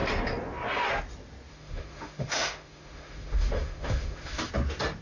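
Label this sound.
household handling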